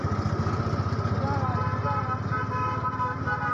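Auto-rickshaw's small engine running steadily with an even throbbing beat as it drives along. From about a second in, a vehicle horn gives a run of short toots.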